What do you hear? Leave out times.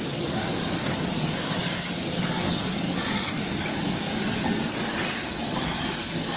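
Steam locomotive 70000 Britannia, a BR Standard Class 7 Pacific, moving slowly with its cylinder drain cocks open. There is a constant loud steam hiss.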